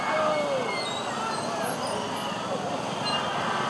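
Many motorcycle and scooter engines running at low speed in a dense crowd, with people's voices calling out over them.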